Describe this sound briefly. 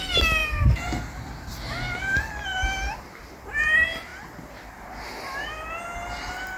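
A cat meowing over and over: about seven drawn-out meows, each bending in pitch, the last one long.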